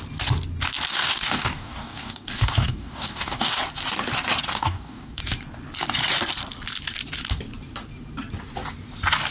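2007 Upper Deck football foil trading-card packs crinkling in irregular bursts as they are handled, pulled out of the hobby box and stacked, growing quieter over the last couple of seconds.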